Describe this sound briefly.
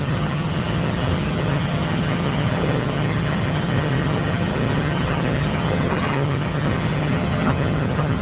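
John Deere 6068H six-cylinder diesel engine of a 2002 John Deere 200C LC excavator running steadily.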